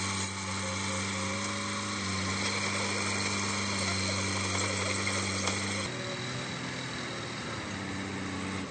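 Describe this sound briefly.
Heavy diesel engine of earthmoving machinery running steadily at an even pitch.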